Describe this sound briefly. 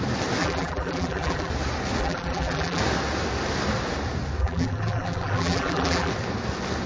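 Heavy rain falling steadily on a car, with a low steady hum underneath.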